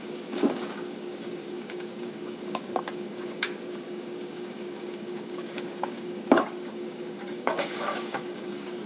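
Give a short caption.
Scrambled eggs sizzling in a cast-iron skillet while a wooden spoon stirs and scrapes them, with frequent light knocks of the spoon against the pan. A steady hum runs underneath.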